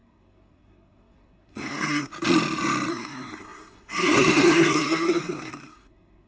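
Two loud, rough animal roars of about two seconds each, the second following right after the first.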